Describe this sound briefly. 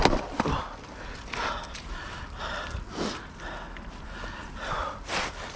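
Close footsteps in wet mud and heavy breathing while handling a magnet fishing rope.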